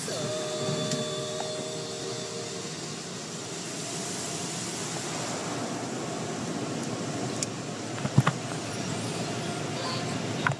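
Steady rushing noise of car wash equipment, with a few short sharp knocks towards the end.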